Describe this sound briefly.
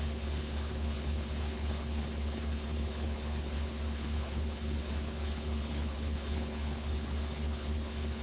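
Steady low hum with hiss from a blank stretch of videotape playing back as snow, its level pulsing evenly.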